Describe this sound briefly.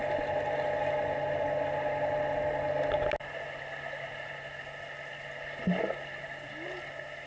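Underwater sound of a swimming pool picked up by an action camera.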